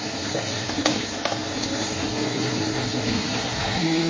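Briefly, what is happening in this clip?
A Fuso crane truck's engine and hydraulics run steadily under load with a constant pitched drone.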